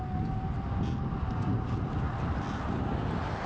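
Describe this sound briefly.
Truck-mounted crane lifting a granite post.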